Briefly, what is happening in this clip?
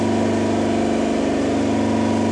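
Hydraulic pump and motor of a universal testing machine running steadily, building hydraulic pressure to load a steel specimen in single shear.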